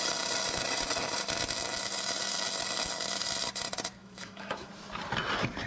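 Electric arc welding: a steady, dense crackle with a low hum as a nut is welded onto the stub of a snapped exhaust-manifold bolt to back it out of the cylinder head. The crackle stops suddenly about three and a half seconds in, and a few light knocks follow.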